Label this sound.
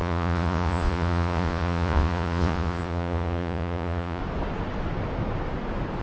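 ambience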